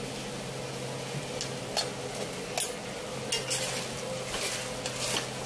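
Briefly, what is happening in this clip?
Vegetables in soya sauce sizzling in a steel wok over a steady low hum.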